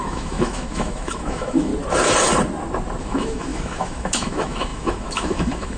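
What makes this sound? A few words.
rooster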